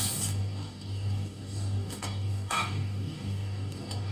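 Pieces of marinated hilsa being set by hand into a steel tiffin box: soft handling noise with a few metallic clicks, one sharp clink a little past halfway. Under it runs a low hum that pulses about twice a second.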